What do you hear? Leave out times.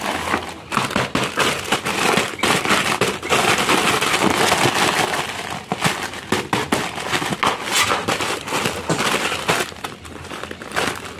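Plastic courier mailer bag being handled and opened by hand.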